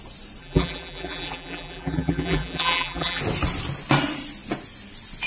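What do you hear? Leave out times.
Stainless steel container lid being handled and lifted off: a few separate metal clinks and knocks.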